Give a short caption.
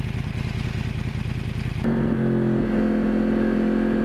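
2009 Yamaha R1's crossplane inline-four with a custom carbon exhaust, running loud and rough.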